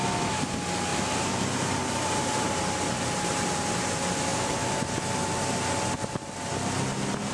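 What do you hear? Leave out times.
Bass boat's outboard motor running steadily at speed, with a steady whine over the rush of wind and water.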